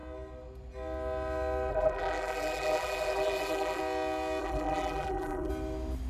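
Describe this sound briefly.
Diesel freight locomotive passing close with its engine running, sounding its multi-note air horn.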